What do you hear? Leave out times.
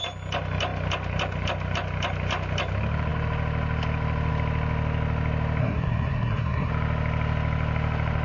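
Engine of a tracked solar pile driver running steadily.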